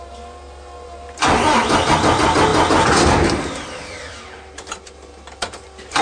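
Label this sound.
diesel engine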